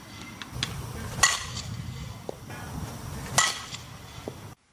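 A fastpitch softball bat hitting a softball twice, about two seconds apart, each contact a sharp ringing ping.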